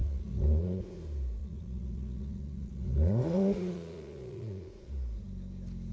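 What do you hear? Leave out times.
BMW X6 35i's twin-turbo inline-six engine revved through dual exhaust tips.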